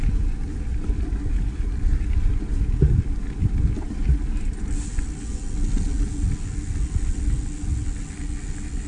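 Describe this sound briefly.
Mountain bike rolling along a dirt singletrack: a steady low rumble of tyres on the trail and wind over the microphone, with scattered short rattles and knocks from the bike over rough ground.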